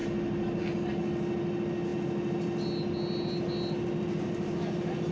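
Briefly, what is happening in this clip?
Isuzu Citibus city bus driving along, heard from inside the cabin: steady engine and road noise with a constant droning hum.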